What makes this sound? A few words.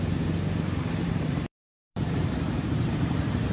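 motor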